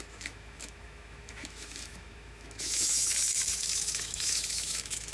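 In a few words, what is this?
plastic bag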